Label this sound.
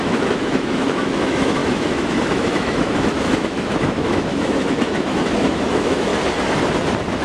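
freight train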